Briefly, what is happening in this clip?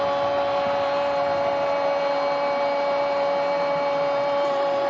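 Steady stadium crowd noise after a goal, with a drone of several held tones over an even rushing noise.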